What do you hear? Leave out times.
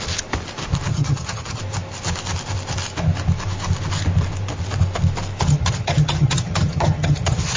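Long stiletto nails scratching and raking through hair on a scalp close to the microphone: a quiet, continuous crackle of irregular scratchy rustles.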